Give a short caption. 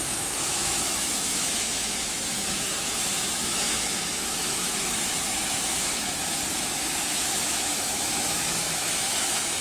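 SX-12 rotary tile-cleaning tool working over a tile floor: water jets spraying at 400 PSI under the spinning head while its vacuum recovery sucks the water back up, making a steady, loud hiss.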